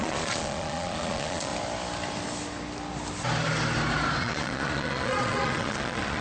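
Street ambience of passing motor traffic. About three and a half seconds in the sound cuts abruptly to a louder, lower engine hum.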